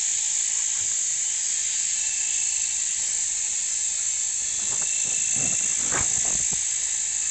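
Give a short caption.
Insects droning steadily at a high pitch.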